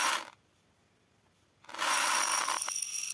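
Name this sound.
beads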